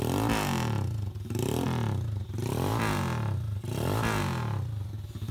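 Honda EX5 Class One single-cylinder four-stroke engine with a 58 cylinder block, revved through an aftermarket exhaust in repeated throttle blips about once a second, each one rising and falling. It drops to a pulsing idle near the end.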